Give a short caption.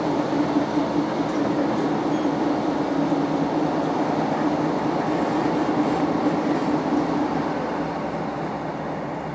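Train running at speed, heard from inside a passenger carriage.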